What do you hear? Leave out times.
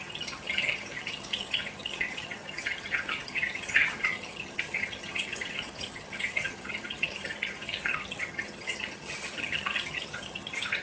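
Aquarium aeration bubbling: a dense, irregular patter of small bubbles bursting and dripping at the water surface, with a steady low hum underneath.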